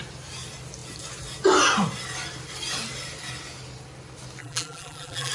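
A single loud cough about one and a half seconds in, over a steady low hum.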